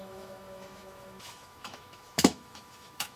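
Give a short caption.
Scattered small clicks and taps of hands fitting a battery-management cell board and its wire onto a lithium cell's terminal.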